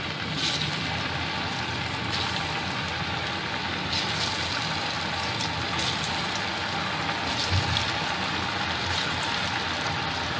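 Pieces of semolina and gram-flour dough deep-frying in hot oil: a steady sizzle with scattered crackles.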